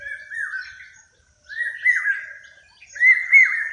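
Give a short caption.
Wild birds calling in forest.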